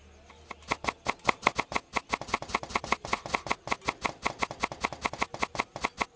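A large steel knife chopping an onion on a wooden plank: fast, even strokes, about six or seven a second, starting just under a second in.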